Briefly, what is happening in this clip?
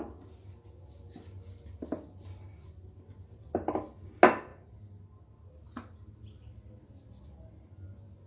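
Wooden rolling pin knocking and rolling on a granite countertop as dough is rolled out: irregular sharp knocks, some in quick runs of three or four.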